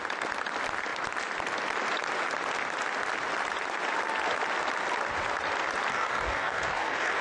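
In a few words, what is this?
applause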